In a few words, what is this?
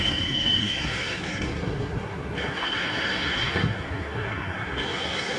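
train wheels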